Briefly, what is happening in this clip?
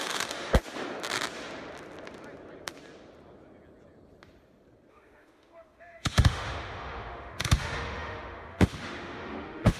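Aerial firework shells bursting in rapid succession: sharp bangs over a continuous crackling hiss.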